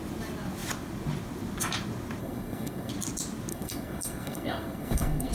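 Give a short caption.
Small plastic building bricks clicking and snapping together under the fingers.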